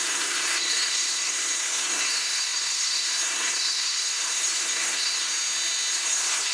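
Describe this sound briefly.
Festool router running at a steady high whine, mounted upside down under a plywood circle-cutting jig, with its bit cutting into the edge of a plywood disc as the disc is turned on a pivot bolt; the cutting noise comes in regular pulses.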